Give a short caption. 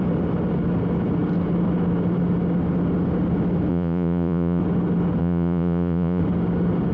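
Airbus A319 cabin noise during the descent to landing: a steady drone of the jet engines and rushing air, with a constant low hum.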